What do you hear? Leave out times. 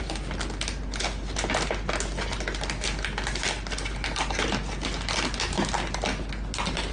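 Plastic chocolate-bar wrapper crinkling and crackling in the hands as it is worked open: a dense, uneven run of small crackles.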